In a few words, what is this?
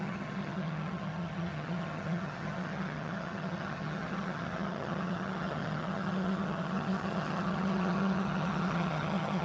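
diesel truck engine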